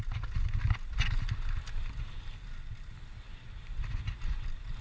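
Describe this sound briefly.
Cross-country mountain bike descending dirt singletrack, heard from a camera mounted on the bike or rider: a steady low rumble of wind and trail vibration with constant rattling and knocks as the tyres run over roots and rocks.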